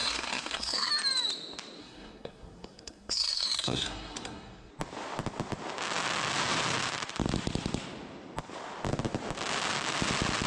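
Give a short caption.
Consumer fireworks going off.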